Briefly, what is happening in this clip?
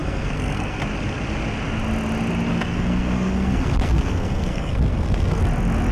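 Wind buffeting and road rumble on a small action camera mounted low on a moving bicycle, with city motor traffic passing.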